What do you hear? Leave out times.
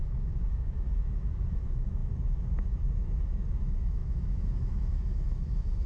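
Steady low rumble of a car driving, heard from inside the cabin: road and engine noise.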